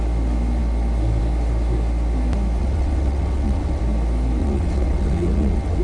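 A steady low hum throughout, with faint voices talking in the background.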